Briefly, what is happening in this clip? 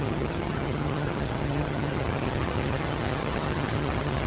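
Steady rushing of river water, with wind buffeting the microphone.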